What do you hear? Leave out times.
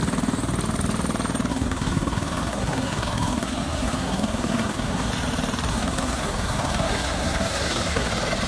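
Helicopter running: loud, steady rotor and engine noise, with a thin high whine over it for the first two-thirds.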